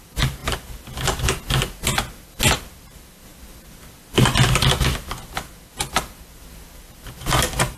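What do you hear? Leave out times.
Typing on a SteelSeries 6Gv2 mechanical keyboard with Cherry MX Black switches: quiet bursts of rapid keystrokes, each run of keys separated by short pauses.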